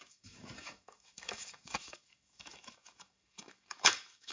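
Packaging rustling and crinkling as gloved hands take out and handle small glass gel polish bottles, a string of short scratchy rustles with one louder sharp sound about four seconds in.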